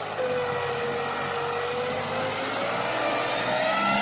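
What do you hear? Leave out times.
Mahindra tractor's diesel engine pulling a trolley loaded with soil.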